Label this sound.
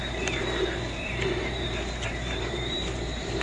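footsteps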